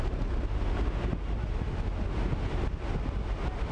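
Loud, steady rush of wind through the open door of a skydiving plane in flight, over the running of its engine.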